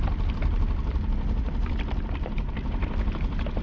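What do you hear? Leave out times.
Small gasoline outboard motor running steadily at trolling speed, with a heavy low rumble throughout.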